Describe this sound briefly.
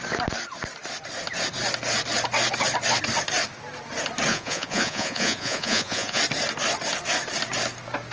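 Peeled cassava root being grated by hand on a homemade grater, a punched metal sheet on a wooden board: quick rasping strokes over and over, stopping briefly a few times.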